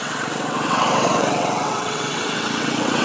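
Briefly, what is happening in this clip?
A steady, high insect chorus with a regular wavering pulse runs throughout.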